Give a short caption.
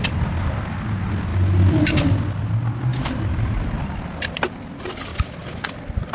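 Hand work on an engine: scattered clicks, taps and scrapes of parts and tools being handled over a low rumble.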